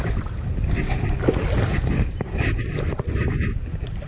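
Steady low rumble of wind and water around a fishing kayak, with scattered light knocks and clicks from rod and hull handling.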